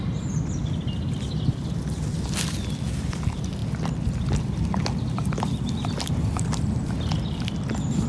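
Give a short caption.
Outdoor ambience with a few faint, short bird chirps over a steady low rumble, with scattered sharp clicks and rustles close to the microphone.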